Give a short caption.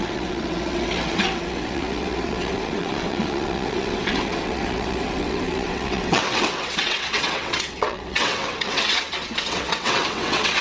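Yanmar mini excavator's diesel engine running steadily.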